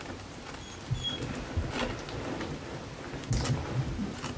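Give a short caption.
Fillet knife cutting along a northern pike's backbone on a cutting board: faint scattered clicks and crackles as the blade works past the bones.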